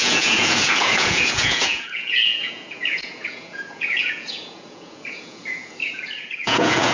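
Small birds chirping over and over, heard almost alone in a quiet stretch from about one and a half seconds in until near the end. Before and after it, louder outdoor noise with a few sharp knocks; the louder noise cuts off and comes back abruptly.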